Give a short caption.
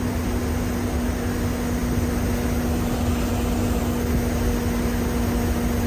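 Steady drone inside the cabin of a moving air-conditioned coach: engine, tyres on the road and the air-conditioning together, with a constant hum throughout.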